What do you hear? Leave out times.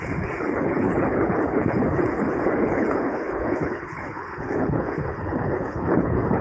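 Strong wind buffeting the microphone, a loud rumbling noise that swells and eases in gusts.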